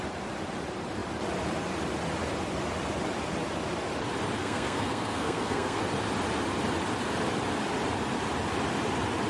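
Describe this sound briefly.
White water rushing over boulders in a river cascade.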